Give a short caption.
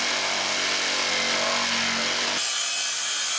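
A jigsaw running and cutting into a thick wooden countertop board.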